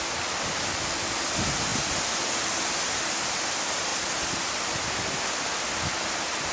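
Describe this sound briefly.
Shallow, rocky river running over stones in a steady rush of water.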